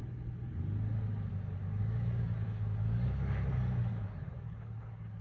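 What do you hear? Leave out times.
Toyota FJ Cruiser's 4.0-litre V6 running at low revs as it crawls over rocks.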